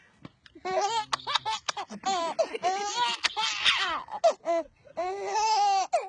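A baby laughing in repeated bursts, starting about a second in and stopping shortly before the end.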